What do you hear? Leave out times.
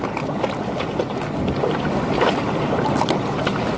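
Steady ambience of water lapping and trickling, flecked with many small clicks and crackles.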